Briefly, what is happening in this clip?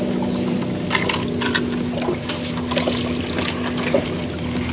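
Boat's outboard motor running at a steady low speed, with water splashing against the hull and occasional clicks and knocks.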